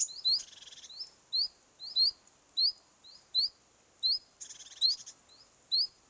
WLD Montgomeryshire Canal Birdsong
WLD, World Listening Day, Montgomershire Canal, Birdsong